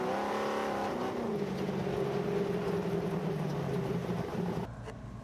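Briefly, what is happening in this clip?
X Ram Chevrolet LS V8 in an off-road buggy, heard from onboard while driving hard over desert dirt: the engine holds a high pitch.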